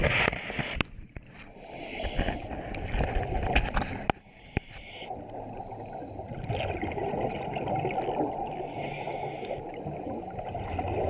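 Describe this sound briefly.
Scuba divers breathing through regulators, heard underwater.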